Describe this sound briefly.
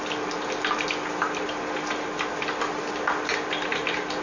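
Pork mesentery deep-frying in a pot of hot oil.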